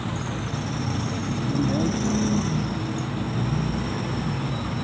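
Steady road traffic ambience: vehicle engines running with a continuous low rumble and road noise.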